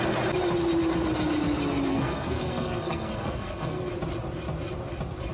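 Metal lathe spinning an aluminium LB7 Duramax piston in a four-jaw chuck. The cutting noise dies away early on, the lathe's hum drops in pitch about half a second in, and the running sound fades steadily as the lathe winds down.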